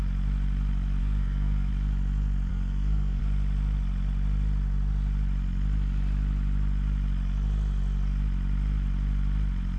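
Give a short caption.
BMW S1000RR's inline-four engine idling steadily.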